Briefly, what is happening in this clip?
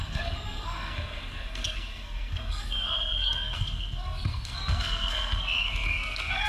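Volleyball rally on a hardwood gym court: several sharp slaps of the ball being hit.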